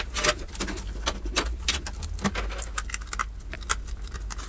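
Irregular clicks and rattles of PC power-supply cables and their plastic connectors being unplugged and handled, with a steady low hum underneath.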